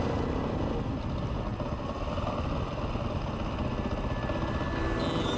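KTM 450 EXC four-stroke single-cylinder enduro engine running under load, picked up by an onboard camera as the bike rides a forest trail. The engine note stays loud and continuous, with rough, shifting noise from the ride.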